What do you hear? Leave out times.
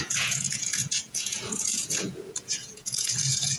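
Small scissors snipping the corners off little squares of black paper to round them into wheels.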